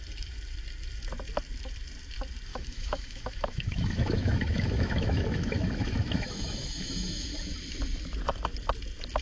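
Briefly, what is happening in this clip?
Underwater scuba regulator breathing: a hiss on each inhale alternating with bursts of rumbling exhaust bubbles, over several breaths. Scattered sharp clicks and crackles run throughout.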